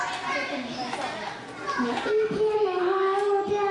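Young children's voices talking over one another, then from about halfway in a child's voice holding one long drawn-out note.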